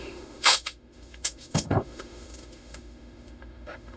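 Handling noise from small objects being picked up and set down: a few sharp clicks and taps, the loudest just under a second in, then fainter ticks, over a faint steady hum.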